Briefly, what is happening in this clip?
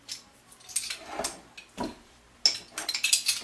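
Kitchen handling sounds of a glass sugar jar and a plastic measuring spoon by a stainless-steel bowl: scattered clicks.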